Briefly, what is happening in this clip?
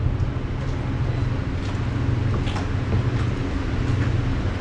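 An engine running steadily with a low, even drone.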